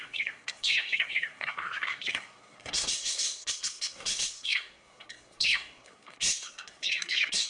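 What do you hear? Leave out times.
Budgerigars chattering and warbling during mating.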